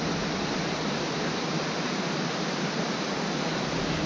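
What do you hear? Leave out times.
Shallow stream running down a narrow, water-carved rock gorge: a steady, even rush of water.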